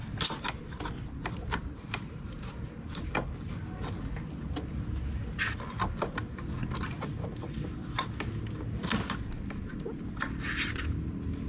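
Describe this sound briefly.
Small metallic clicks and clinks, scattered irregularly, as a motorcycle brake caliper loaded with new brake pads is worked onto the front brake disc of an Italika WS150 scooter.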